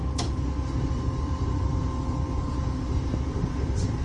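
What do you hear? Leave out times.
Gas burners of the melting furnace and the die-heating torch running steadily, with scattered sharp metallic clicks and knocks from the steel die frame and ladle as aluminium is gravity-cast into the die.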